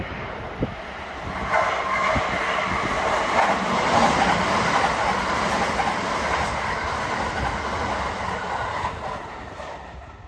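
Kintetsu 5800 series and 1201 series electric train, coupled, passing through the station at speed without stopping. The noise of its wheels on the rails swells about one and a half seconds in and fades away near the end.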